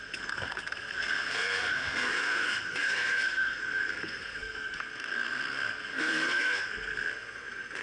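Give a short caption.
Two-stroke enduro dirt bike engine heard from an onboard camera, revving up and down continuously as the throttle opens and closes along a trail, with wind and riding noise over it.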